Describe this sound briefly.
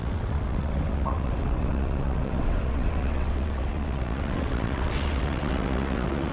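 Busy street traffic: a steady low rumble of passing buses, trucks and cars.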